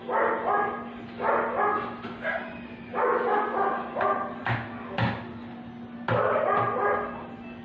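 A dog barking repeatedly, about a bark or two each second. A few sharp clacks around the middle come from metal tongs and a knife on a cutting board.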